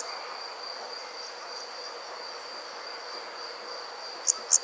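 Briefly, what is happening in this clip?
Night insects calling.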